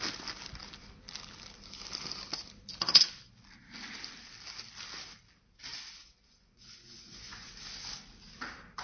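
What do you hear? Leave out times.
A plastic courier mailer being torn open and the bubble wrap inside crumpled and crinkled by hand, in irregular rustling bursts with short pauses.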